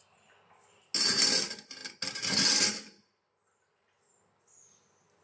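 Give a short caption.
Metal utensils scraping and clattering in a stainless steel bowl in the sink.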